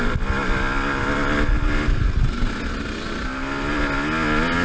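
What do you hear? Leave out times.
Enduro dirt bike engine being ridden, its pitch repeatedly climbing as the throttle opens and dropping back on the shifts or on closing the throttle. Low rumble and knocks run underneath.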